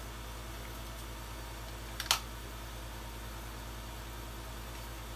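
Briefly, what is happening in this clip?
Steady low hum of a running air conditioner.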